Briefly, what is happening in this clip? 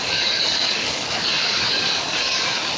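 Electric angle grinder with its disc biting into a block of andesite stone while hollowing out a stone mortar.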